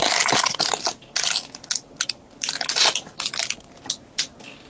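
A basketball trading-card pack wrapper torn open and crinkled as the stack of cards is pulled out: a dense rustle for about a second and a half, then scattered crackles that thin out and stop near the end.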